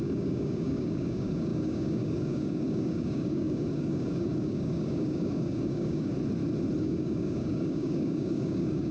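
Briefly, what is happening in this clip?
Onboard audio of a Freewing A-10's 90mm electric ducted fan and the air rushing past the airframe in flight: a loud, steady rush with a low hum that shifts pitch a few times.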